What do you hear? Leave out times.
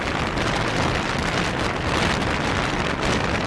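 Steady wind rush on the microphone of a motorcycle riding at motorway speed, over the running of a 1992 Kawasaki Zephyr 550's air-cooled inline-four engine.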